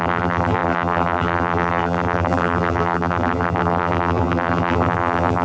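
Steady distant roar of a Boeing 767's jet engines on approach, holding level without rising or falling.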